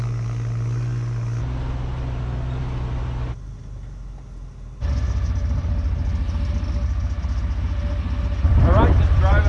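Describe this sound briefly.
Engine of a tracked Bombi snow vehicle running as it tows a Jeep through snow on a rope. It is heard in a string of short clips that cut off suddenly, the loudness jumping at each cut.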